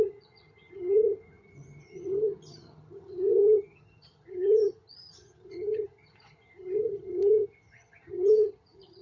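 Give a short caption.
Punai walik (fruit dove) lure call.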